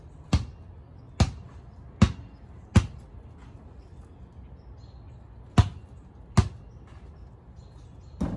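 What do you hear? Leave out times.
A basketball being dribbled on a concrete driveway.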